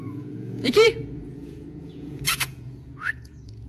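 A woman calls a pet by name, then makes a brief sharp click and a short rising whistle to call it, over a steady low hum.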